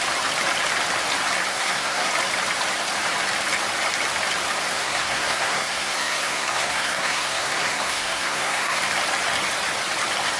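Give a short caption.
Rain falling steadily, a dense even hiss of drops.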